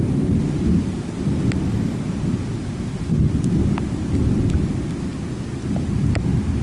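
Rolling thunder, a continuous low rumble that swells about three seconds in, with a few sharp ticks of raindrops.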